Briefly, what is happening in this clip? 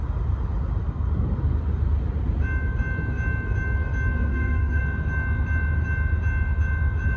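Approaching train: a low rumble that grows slowly louder.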